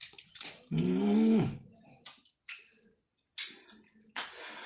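Mouth sounds of a man eating with his hand: wet lip smacks and clicks while chewing, a short hum about a second in, and a breathy hiss near the end.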